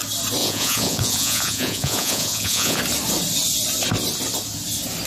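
Hands kneading soft, sticky bread dough on a floured stainless steel plate: irregular soft squishes and pats, with a sharp tap about four seconds in.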